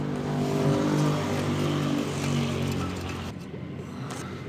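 A motor vehicle's engine running steadily close by, loudest about a second in, then fading out after about three and a half seconds.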